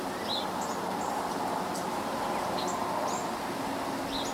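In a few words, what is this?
birds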